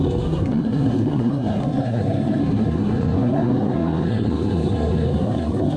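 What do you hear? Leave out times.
LS V8 engine in a Honda Accord hatchback running as the car drives slowly.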